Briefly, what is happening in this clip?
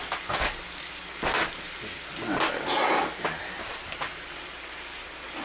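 Scattered clinks and knocks of a metal spatula and cast iron pan as pancakes are handled and turned.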